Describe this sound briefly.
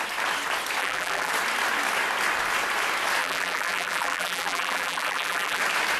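Audience applauding: many hands clapping, starting at once, holding steady.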